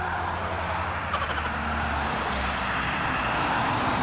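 Highway traffic going past close by: a steady rush of tyres and engines that swells near the end as a truck passes in the near lane.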